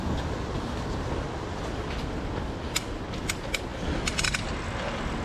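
Mountain bike being ridden, with steady wind and rolling noise on the camera microphone. A run of sharp metallic clicks and rattles comes about two and a half to four and a half seconds in.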